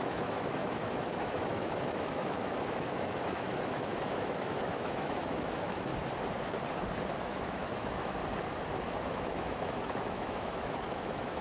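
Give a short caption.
Heavy rain pouring down steadily: a dense, even hiss of drops with no letup.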